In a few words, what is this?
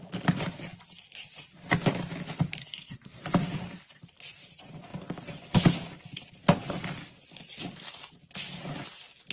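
slime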